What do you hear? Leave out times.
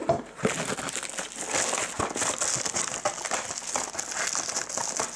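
Crinkling packaging as a sealed box of trading cards is opened and its foil card packs are pulled out and handled.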